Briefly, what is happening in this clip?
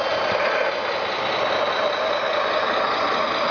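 Radio-controlled scale model Volvo L250G wheel loader at work: a steady mechanical whine from its drive and hydraulics, the pitch gliding up and down as it moves and works the bucket, with gravel spilling from the bucket.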